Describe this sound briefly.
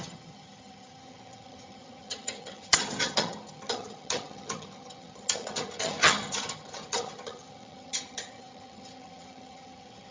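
Metal hand tools clinking and clanking against each other and against steel as they are picked up and set down, with irregular sharp metallic knocks, some in quick clusters. A faint steady hum runs underneath.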